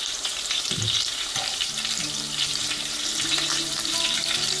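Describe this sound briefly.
Chicken-and-zucchini patties sizzling in hot oil in a frying pan, uncovered, with scattered light clicks of a utensil turning them against the pan.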